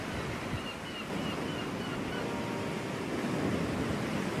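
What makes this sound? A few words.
ocean waves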